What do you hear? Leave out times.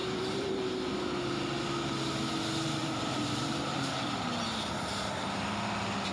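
Diesel truck engines labouring through deep mud.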